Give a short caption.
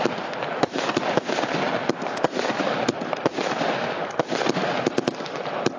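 Piromax Falcon 64-shot 20 mm fireworks cake firing shot after shot without a break: a steady run of launches and bursts with many sharp pops.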